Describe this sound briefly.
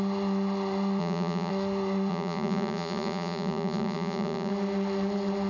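Electric motors and propellers of a radio-controlled multirotor drone humming steadily at an even pitch in flight, picked up close by an onboard camera.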